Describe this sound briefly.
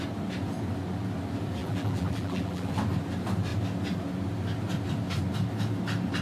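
Macramé cord rustling and rubbing as hands pull and knot it.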